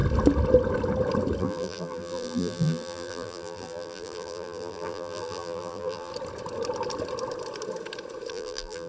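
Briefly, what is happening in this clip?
Underwater sound of a scuba diver's regulator.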